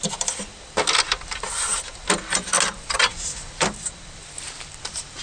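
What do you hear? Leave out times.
Folding aluminium camp table being unfolded and set up: scattered metallic clicks, rattles and knocks as its frame and legs are swung out.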